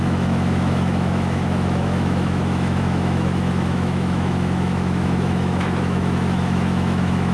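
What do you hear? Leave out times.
Mobile wood chipper running at a steady speed: a loud, constant engine drone that neither rises nor falls.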